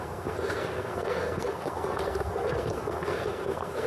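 Footsteps on a loose gravel path, walking downhill slowly, with irregular scuffs and stone clicks underfoot.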